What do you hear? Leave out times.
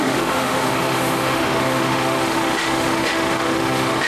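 Hydraulic power unit running steadily, driving an H-beam hydraulic pile extractor.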